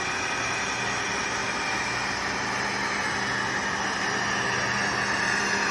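Narrow-gauge diesel railcar running slowly toward the listener, its engine a steady hum that grows a little louder as it draws near.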